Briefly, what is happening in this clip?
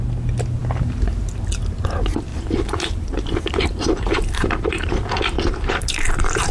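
Close-miked chewing and biting of sushi, shrimp nigiri among it.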